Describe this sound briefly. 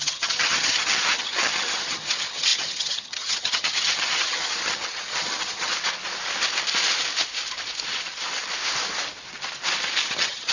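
Dry banana leaves crackling and rustling as a puppy roots about in a pile of them.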